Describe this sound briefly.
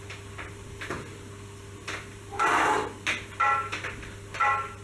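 A man breathes hard through a set of suspension-trainer rows.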